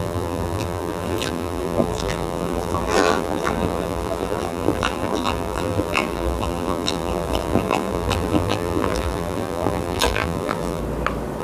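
A person chewing a mouthful of creamy rotini pasta in white sauce, with irregular sharp wet clicks and smacks from the mouth and one longer, louder one about three seconds in.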